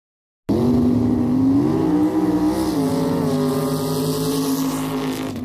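Dune buggy engine running hard at high revs, starting abruptly about half a second in; its pitch climbs, drops back and then holds steady, over a rushing hiss.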